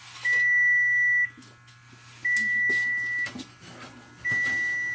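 Oven timer alarm sounding: a steady high beep about a second long, repeating every two seconds, three times here, signalling that the bake time is up.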